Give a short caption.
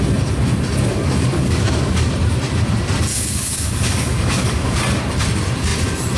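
Freight train's tank cars and autorack cars rolling past close by.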